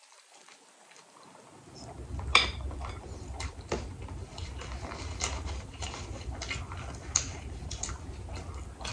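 Close-miked chewing of a mouthful of grinder sandwich on crusty French bread. Many small clicks and crackles over a low rumble begin about one and a half seconds in, after a nearly silent start.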